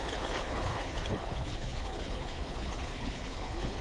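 Steady rumble and rattle of a bicycle riding over the road, heard through a GoPro's microphone, with a few small clicks and ticks from the bike.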